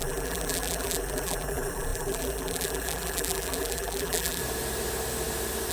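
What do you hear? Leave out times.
Airbrush rig running steadily as primer is sprayed onto a plastic model part: a constant motor hum under a hiss of air.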